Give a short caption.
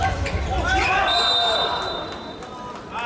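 Indoor volleyball play: ball strikes and shouting voices echo in a large hall.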